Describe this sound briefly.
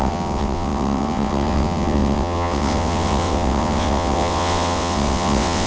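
Komatsu PC160 excavator's diesel engine and hydraulics working steadily as the boom and bucket dig, heard from inside the cab.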